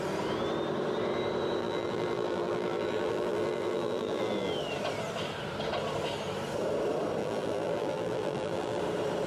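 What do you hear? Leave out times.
Radio-controlled model construction vehicles running.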